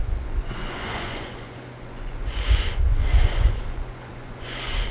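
Bob and Brad EM-19 percussion massage gun with its small sphere head running against oobleck: a quiet low hum with soft thudding. Over it, close breathing through the nose, three soft breaths about two seconds apart.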